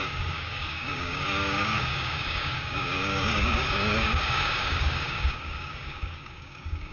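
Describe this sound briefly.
Dirt bike engine revving up again and again as it accelerates along the trail, with rough wind rumble on the microphone.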